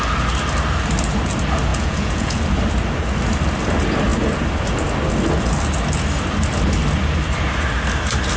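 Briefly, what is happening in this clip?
Tokaido Shinkansen running at speed through a station, heard from inside the passenger cabin.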